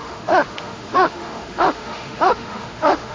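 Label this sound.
dog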